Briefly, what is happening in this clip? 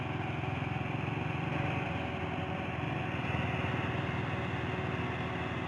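Massey Ferguson 385 tractor's diesel engine running steadily, pulling a heavily loaded sugarcane trolley.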